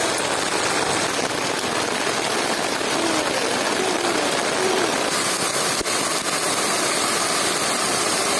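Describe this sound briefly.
Heavy rain pouring steadily, a dense even hiss.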